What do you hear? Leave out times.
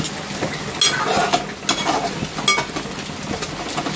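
Metal spoon knocking and scraping against an aluminium cooking pot while a simmering curry is stirred.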